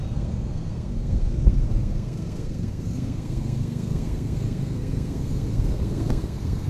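Toyota Wigo small hatchback driving along the road: a steady low rumble of engine and tyre noise, with a brief low thump just under two seconds in.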